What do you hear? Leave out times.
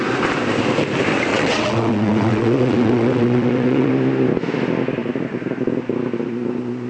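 Rally car engine running hard and accelerating away on the stage.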